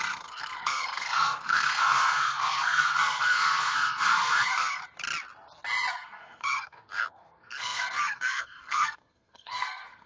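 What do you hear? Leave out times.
Demoiselle cranes calling.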